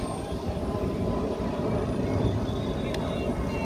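Wind rumbling on the microphone, a steady low rumble, with a brief faint click about three seconds in.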